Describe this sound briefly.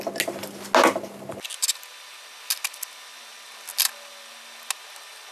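Draper bench grinder winding down after being switched off.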